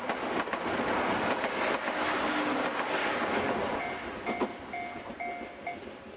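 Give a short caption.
KiHa 65 diesel railcar train running away over jointed track.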